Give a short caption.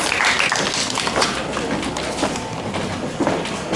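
Audience applauding.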